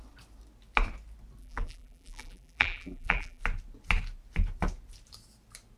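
Wooden spoon knocking and scraping against a metal bowl while mixing rice, a dozen or so irregular sharp clicks and scrapes.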